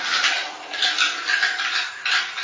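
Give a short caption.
Wooden dominoes and blocks toppling and clattering: a dense rattle of many small knocks that thins to scattered clicks.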